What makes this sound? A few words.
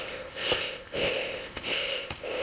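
breathing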